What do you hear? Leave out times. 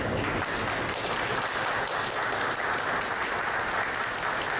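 Audience applauding.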